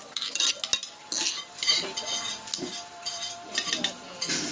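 A metal fork and spoon scraping and clinking against a metal dish as noodles are scooped up, in quick irregular strokes.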